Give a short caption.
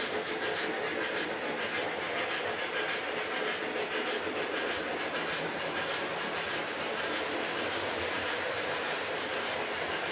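Several O-gauge model trains running together around a three-rail layout, with a steady rumble and clatter of wheels on track and the hum of their motors.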